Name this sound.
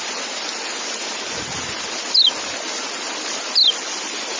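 white-eye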